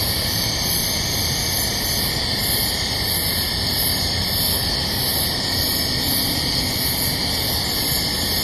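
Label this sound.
background noise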